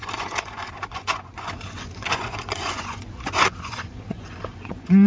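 A person chewing fries, with the paper fry wrapper rustling in the hand. A brief hummed vocal sound comes near the end.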